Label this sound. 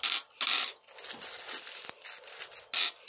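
mancala stones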